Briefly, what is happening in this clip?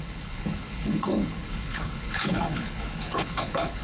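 Hammer striking old concrete nails left in the floor: a handful of irregular sharp strikes with smaller clicks and clatter between.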